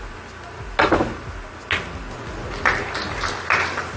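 Snooker shot: a sharp click of the cue tip striking the cue ball about a second in, then three more clicks over the next three seconds as the cue ball hits a red and balls knock off the cushions.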